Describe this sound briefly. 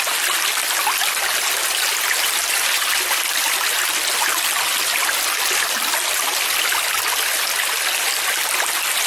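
A small waterfall running steadily with light rain falling, the two blending into one even rush of water with scattered faint drop ticks.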